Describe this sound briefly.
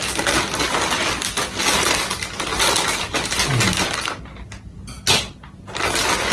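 A plastic courier mailer bag rustling and crinkling as it is cut open with scissors and handled, with many small snips and crackles.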